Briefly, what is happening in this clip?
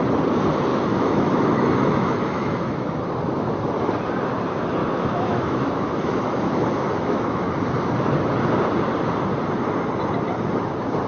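Ocean surf breaking on a sandy beach.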